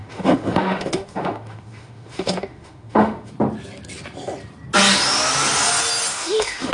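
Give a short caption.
Hard clicks and knocks of a steel ruler and pen handled against a hardwood block on a workbench.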